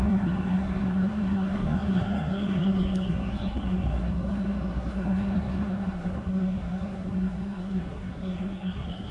a pipe through ones of the concrete supports of the koroški (corinthian) bridge, presumably there to diminish wind resistance.
Slovenia, 16 June 2012, ~15:00